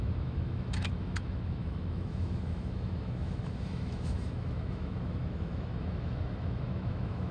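Steady low rumble of wind buffeting the phone's microphone, with two faint ticks a little over half a second in.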